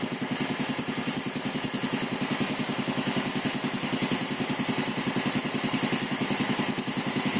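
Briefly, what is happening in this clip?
Quincy QR-325 piston air compressor pump, belt-driven by a 5 HP single-phase electric motor and set to turn about 621 rpm, running steadily with an even rapid pulse of its strokes. It is pumping up the tank under load, with the gauge part way up toward the 100 psi cut-off.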